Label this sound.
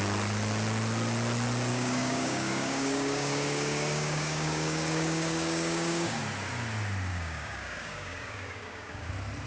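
car engine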